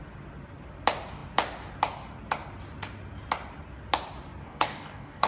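Buttons on a small handheld remote control being pressed: nine sharp clicks, about two a second, over a steady low hum.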